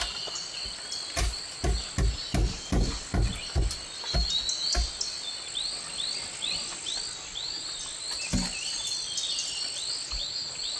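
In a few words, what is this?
bamboo poles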